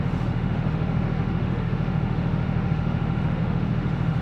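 Compact diesel tractor engine idling steadily, a low, even hum with a fast pulse.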